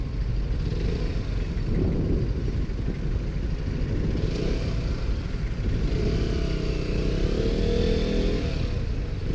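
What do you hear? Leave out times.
KTM Duke motorcycle engine under way, its note climbing and dropping several times as the bike accelerates and slows. Heavy wind rumble sits over everything, heard through a GoPro's stock microphone inside its waterproof case.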